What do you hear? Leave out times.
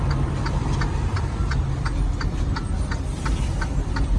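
Inside a semi truck's cab.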